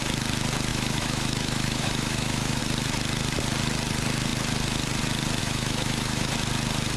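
10 hp Tecumseh snowblower engine running steadily at high governed RPM, with its carburetor's high-speed mixture screw set correctly: smooth, with no hunting or stuttering. The sound drops away near the end.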